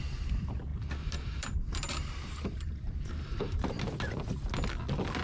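Sounds aboard a small fishing boat: a steady low rumble under irregular knocks and clatter, which come thickest about two-thirds of the way in.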